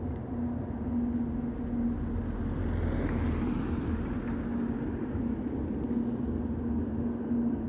Sound effects > Vehicles
25tram passingintown
There is a tram passing by in the city center of Tampere. There is a car passing by as well, and especially in the beginning some walking steps of a human can be heard in the audio clip as well. Recorded on a samsung phone.